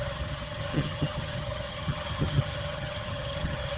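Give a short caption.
A small engine runs steadily nearby, a constant even drone.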